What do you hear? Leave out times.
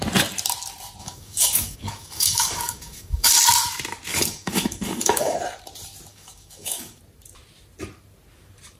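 Hands handling and opening small plastic slime containers, giving irregular rustling, crinkling and clicking noises in short bursts.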